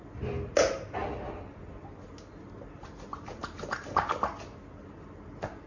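Soft rubbery squishy toy stretched wide and let go, snapping back with one sharp slap about half a second in. A few seconds later the toy is squeezed and handled with a quick run of small squishy clicks and smacks, and one more click near the end.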